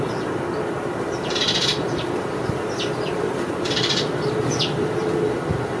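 A flock of house sparrows chirping and chattering, with three short buzzy bursts of chatter and a few quick downward chirps in between.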